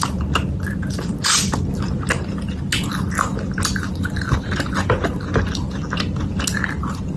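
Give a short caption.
A person chewing and biting braised pork hock adobo, with many irregular sharp clicks of mouth and teeth.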